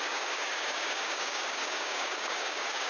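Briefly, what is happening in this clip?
Shallow stream water running steadily over pebbles and leaves, an even hiss with a brighter high-pitched edge and no distinct splashes.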